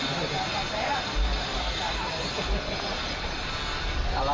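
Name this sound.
shouting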